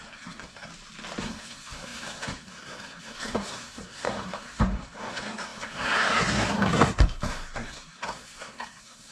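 Packaging being handled while items are pulled out of a cardboard box: scattered taps and knocks, two thumps, and a stretch of plastic crinkling about five and a half seconds in.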